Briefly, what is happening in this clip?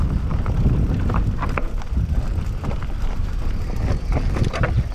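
Wind buffeting the camera microphone on a downhill mountain-bike descent, over a constant run of clicks, knocks and rattles from the Giant Reign full-suspension bike's chain and parts and its tyres on a rocky, leaf-covered dirt trail.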